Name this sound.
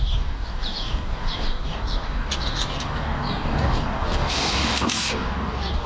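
drill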